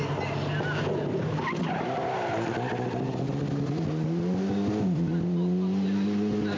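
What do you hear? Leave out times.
Alpine A110 rally car's engine under hard driving, its pitch falling as it brakes into a corner and climbing again as it accelerates out.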